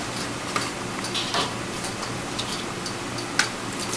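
A few faint, light clicks and taps of small dishes being handled and set down on a kitchen counter, over a steady low hum. There are about four taps, and the loudest comes near the end.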